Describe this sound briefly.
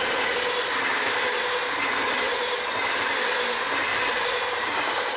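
A Deutsche Bahn double-deck Intercity train passing close at speed, its wheels rolling on the rails.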